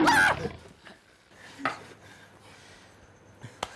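A man's short, loud growling roar in imitation of a big cat, lasting well under a second, then a few faint sounds and a single sharp click near the end.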